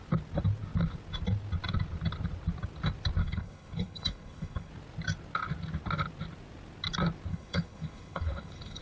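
Rusty metal parts of a disassembled Stanley No. 45 combination plane being set down one by one into an empty plastic tub: irregular clicks and clinks of metal against plastic and against other parts.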